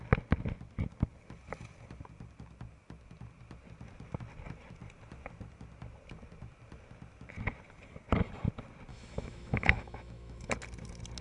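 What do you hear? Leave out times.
Wind buffeting an action camera's microphone with a low rumble, over waves washing up a sand beach, broken by scattered sharp clicks and knocks.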